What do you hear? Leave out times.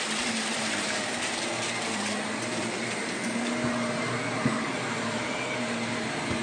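Bagless upright vacuum cleaner running steadily as it is pushed over carpet, pre-vacuuming it.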